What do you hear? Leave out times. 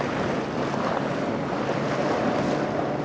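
Motorboat engines running at speed through choppy water, with waves and spray hissing and wind buffeting the microphone.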